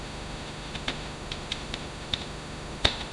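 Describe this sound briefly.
Computer keyboard typing.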